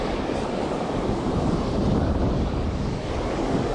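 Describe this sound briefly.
Ocean surf breaking and washing over a rocky shore, with wind buffeting the microphone. It is a steady, dense rush that swells and eases slightly.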